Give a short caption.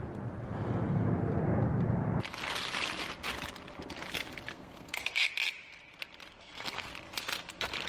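Plastic mailer bags crinkling and rustling as packages are handled on a counter, with many sharp, irregular crackles and clicks.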